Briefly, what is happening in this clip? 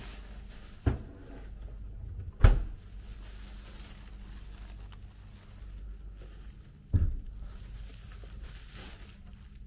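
Plastic carrier bag rustling as it is carried, with a few sharp thumps.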